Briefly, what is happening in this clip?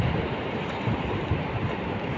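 Wind buffeting the microphone over a steady rush of sea.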